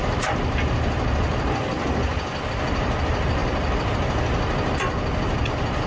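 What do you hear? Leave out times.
Dump truck's diesel engine idling steadily.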